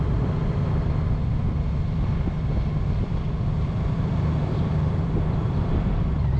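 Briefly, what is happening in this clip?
Honda Gold Wing's flat-six engine running as the motorcycle rides at low speed, with wind noise on the microphone.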